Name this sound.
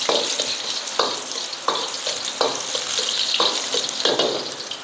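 wok frying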